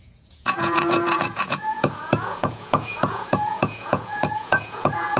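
A quick clatter starts about half a second in, then settles into steady strikes about three a second, each with a short metallic ring.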